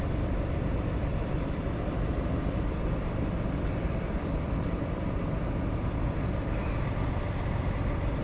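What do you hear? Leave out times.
Heavy truck's diesel engine running steadily as it climbs a hill slowly, a deep continuous rumble heard from inside the cab.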